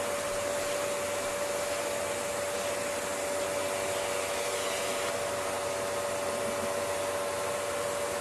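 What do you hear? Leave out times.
A 2007 Hoover WindTunnel Twin Chamber bagless upright vacuum (U5760-920) runs steadily on its Maytag-built motor: a constant, even-pitched motor whine over rushing air.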